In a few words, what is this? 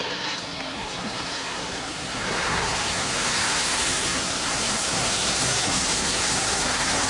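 rushing noise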